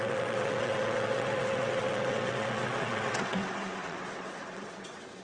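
Enco metal lathe running with a steady whine. About three and a half seconds in it is switched off with a click, and the chuck coasts down, getting steadily quieter.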